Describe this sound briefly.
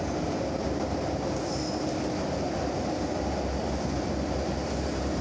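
MTR Island Line M-Train (Metro-Cammell electric multiple unit) running at speed through a tunnel, heard from inside the car: a loud, steady rumble of wheels on rail.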